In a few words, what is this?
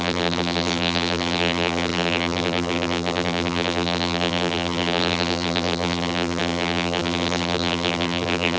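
waterfall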